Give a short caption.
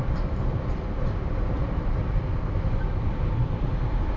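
Inside a V set double-deck electric train: a steady rumble of running noise.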